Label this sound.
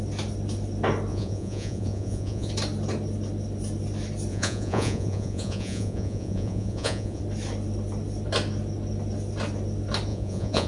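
hose clamp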